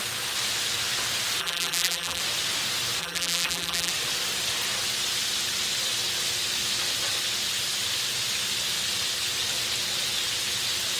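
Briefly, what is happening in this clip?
Battered pork ribs deep-frying in a fryer of hot oil: a steady, rain-like sizzle and bubbling with no breaks, over a steady hum.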